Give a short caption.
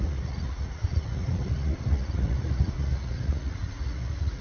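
Wind buffeting the microphone.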